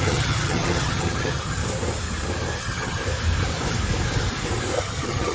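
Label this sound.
train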